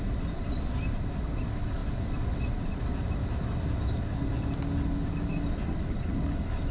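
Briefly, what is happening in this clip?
Coach engine and running noise heard from inside the passenger cabin as the bus rolls slowly: a steady low rumble.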